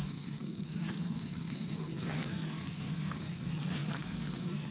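Insects chirring in a steady, unbroken high-pitched drone, over a low steady hum.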